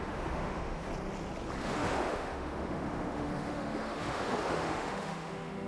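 Sea surf washing in, with two surges of rushing water about two and four and a half seconds in, and wind buffeting the microphone.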